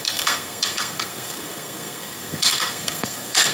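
Computer keyboard keys being typed: a few quick keystrokes, a pause of over a second, then a second short run ending in a sharper, louder key press.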